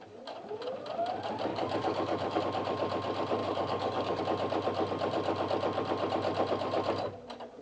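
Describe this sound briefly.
Brother Innov-is F420 computerised sewing machine stitching a seam through eight layers of denim. After a quieter start and a click.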